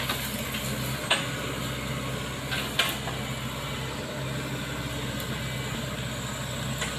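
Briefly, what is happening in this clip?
SANY crawler excavator's diesel engine running steadily as the machine sits and creeps in floodwater.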